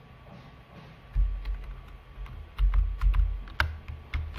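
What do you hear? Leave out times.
Computer keyboard and mouse clicks.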